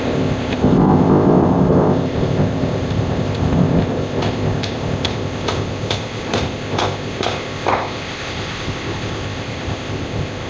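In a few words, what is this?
wind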